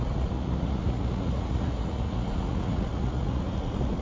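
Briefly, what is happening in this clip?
A motorcycle riding along at speed: its engine running steadily under a constant low rush of wind on the microphone.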